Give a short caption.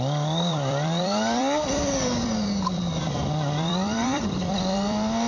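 2009 Yamaha R6's inline-four engine heard from the bike itself.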